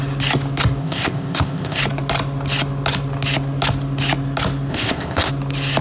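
Pokémon trading cards being flicked one at a time from the front of a pack to the back, each card giving a soft slap or click, about three a second. A faint steady low hum runs underneath.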